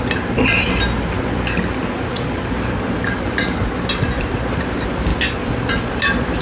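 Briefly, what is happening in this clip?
Metal forks and spoons clinking and scraping against glass plates while people eat noodles, in many short irregular clicks.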